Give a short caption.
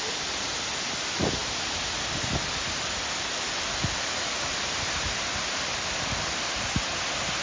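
Steady rushing of a tall waterfall pouring down a rock face.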